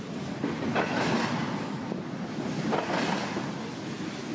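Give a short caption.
Double-stack intermodal freight train rolling past at close range.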